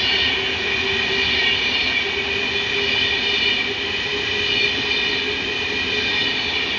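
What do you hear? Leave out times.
Passenger coaches of a locomotive-hauled train rolling past on the rails.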